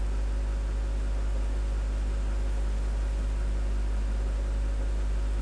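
Steady low electrical hum with an even hiss, unchanging throughout: the recording's own background noise, with no other sound.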